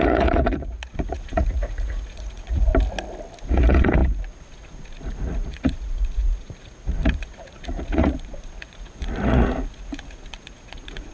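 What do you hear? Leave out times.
Muffled surge and sloshing of moving seawater heard through a submerged camera housing.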